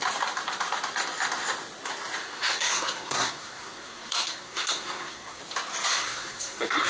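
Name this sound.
toy car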